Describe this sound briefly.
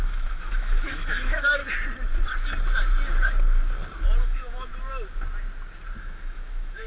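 Wind rumbling on an action camera's microphone over river water splashing and lapping against an inflatable raft, with occasional knocks and splashes from paddles.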